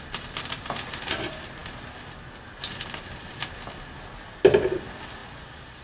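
Metal tongs clicking and scraping against a stainless wire fry basket as mushroom pieces are laid in over an open gas flame, with light crackling. About four and a half seconds in comes one louder metal clank.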